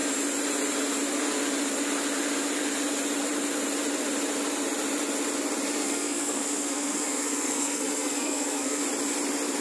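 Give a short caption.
Grass chopper driven by a small petrol engine running steadily at full speed with a constant hum, chopping elephant grass as it is fed in.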